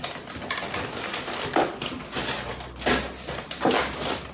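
Rummaging in a cardboard meal-kit box: packaging rustling, with about half a dozen short knocks and taps as items are moved about.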